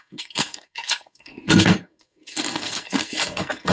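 Clear packing tape pulled off a tape-gun dispenser and laid across a cardboard mailer: a few short sharp tape screeches in the first two seconds, the loudest near the middle, then a run of rapid crackling as the tape is pressed and smoothed onto the cardboard.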